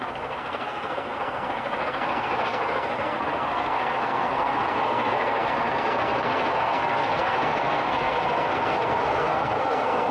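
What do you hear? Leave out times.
Steam locomotive hauling a passenger train.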